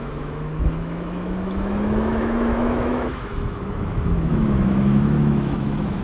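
A Volkswagen Vento's engine accelerating away, its note rising steadily through the revs and breaking off about three seconds in, with a faint high whine rising alongside. A second car's engine comes in, rising and falling, near the end.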